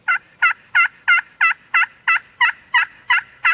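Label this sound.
turkey call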